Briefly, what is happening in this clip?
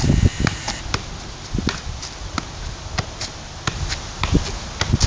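Soccer ball being juggled.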